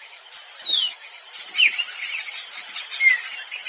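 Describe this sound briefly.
Many wild birds chirping together.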